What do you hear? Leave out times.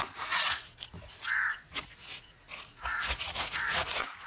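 A large kitchen knife cutting through pineapple rind and crown, with sharp knocks of the blade on a wooden chopping board. Crows cawing in the background.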